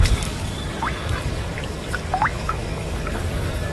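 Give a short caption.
A hooked fish splashing at the water's surface as it is pulled out of a pond on a rod and line.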